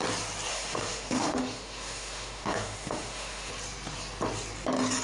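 Metal spoon stirring and scraping in a metal pot, with irregular knocks against the pot, over the sizzle of onion-tomato masala frying in oil with freshly added ground spices.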